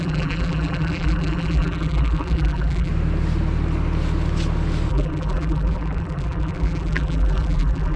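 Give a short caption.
Vehicle engine idling steadily, a constant low hum under a faint hiss.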